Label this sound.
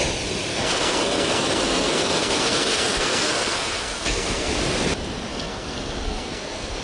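ocean surf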